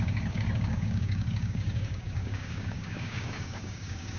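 Engine of a 1979 Dodge D300 pickup idling steadily on a newly fitted Edelbrock Performer 600 cfm four-barrel carburetor, heard close to its exhaust pipe. It gets a little quieter about halfway through.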